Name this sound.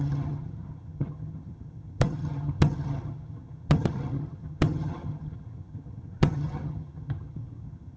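fireworks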